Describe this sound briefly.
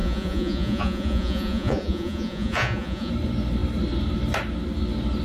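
Four or five sharp plastic knocks as a clear plastic container is tipped and tapped against the rim of a plastic tub to empty puréed zucchini into it. A steady low hum runs underneath.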